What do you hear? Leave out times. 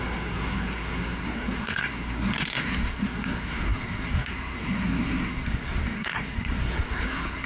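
Plastic Lego bricks clicking and clacking as they are handled and pressed onto a small brick-built machine, with sharp clicks at irregular intervals.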